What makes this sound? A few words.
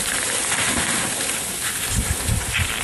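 skis on snow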